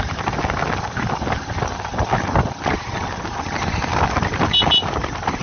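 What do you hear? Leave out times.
Wind buffeting the microphone over road noise from a moving vehicle.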